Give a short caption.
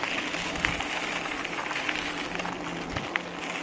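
Bicycle rolling along a dirt and gravel road: a steady crunching hiss of the tyres, with small clicks and rattles from the bike. It swells and eases as the surface changes, and is picked up by a camera mounted on the bike.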